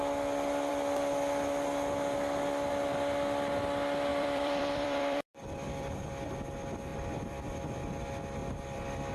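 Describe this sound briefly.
75 hp Mariner outboard with a jet pump running steadily at speed, the jet throwing spray.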